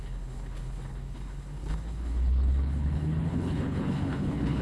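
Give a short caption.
Car engine and road noise heard from inside the cabin.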